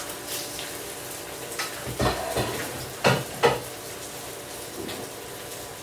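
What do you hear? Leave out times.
Fish fillets frying in oil in a frying pan, giving a steady sizzle.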